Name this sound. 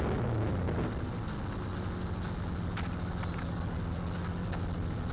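car engine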